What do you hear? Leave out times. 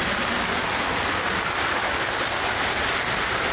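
O scale toy trains running on three-rail tinplate track: a steady, hissing rattle of metal wheels on the rails, heard close up from a car riding the train.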